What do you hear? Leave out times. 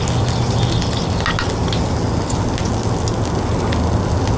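Squeeze bottle of burger sauce being squeezed, giving a few small clicks and sputters.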